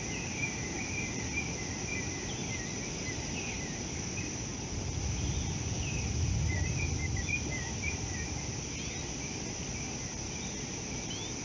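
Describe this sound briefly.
Outdoor ambience.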